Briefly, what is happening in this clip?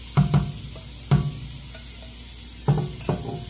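Ground beef frying in a pot with a steady sizzle.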